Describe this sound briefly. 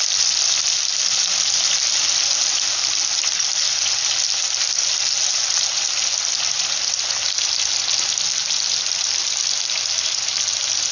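Finely chopped onion frying in hot oil with cumin seeds in a pan: a steady, fairly loud sizzle. A metal spatula stirs it now and then.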